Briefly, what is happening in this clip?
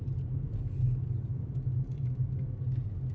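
Steady low rumble of a car's engine and tyres, heard from inside the moving car.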